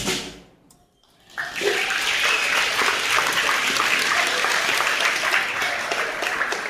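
A beginner school band's last chord dies away. After a second of quiet the audience claps: dense, steady applause that starts suddenly and tapers off near the end.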